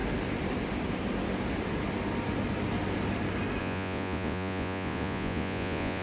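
Steady railway-station platform ambience: a constant low hum with a hiss over it, with no single event standing out.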